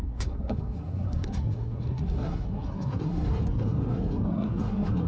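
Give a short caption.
Tesla Cybertruck's dual electric motors whining under full acceleration from a standstill, several tones rising steadily in pitch, heard inside the cab. Underneath, a low rumble of road noise grows louder as speed builds.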